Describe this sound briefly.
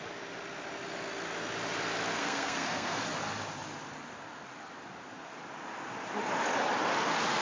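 Road traffic passing close by.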